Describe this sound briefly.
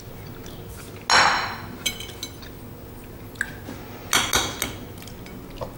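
Table sounds of a man eating.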